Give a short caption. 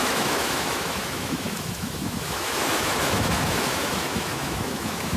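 Small sea waves washing in over a pebble beach.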